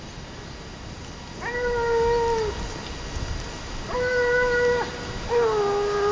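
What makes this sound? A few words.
hound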